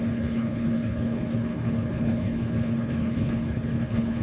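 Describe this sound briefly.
Boeing 737-800's CFM56-7B turbofan engines at climb power, heard inside the cabin just after takeoff: a steady drone with a strong low hum and several fainter steady tones above it.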